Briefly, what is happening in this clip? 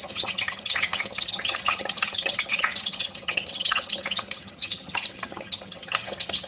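Hard-boiled eggs frying in hot oil in a kadai.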